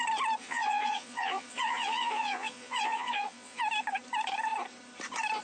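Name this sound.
puppy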